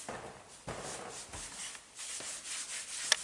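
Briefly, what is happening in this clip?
Handling noise from a handheld camera: irregular rubbing and scuffing against the microphone.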